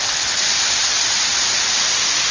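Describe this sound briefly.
Indoor rain-curtain waterfall fountain: water pouring from a ceiling oculus in many thin streams and splashing into a shallow pool, a steady even hiss.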